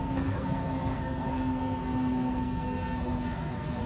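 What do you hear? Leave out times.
Inside a Kawasaki–Nippon Sharyo C151 electric multiple unit running on the track: steady rumble of wheels and running gear, with the traction motor's whine slowly falling in pitch as the train slows, and a steady higher tone throughout.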